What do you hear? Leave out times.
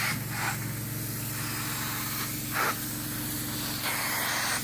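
Truck-mounted extraction unit sucking air and water through a handheld upholstery tool on a microfiber chair.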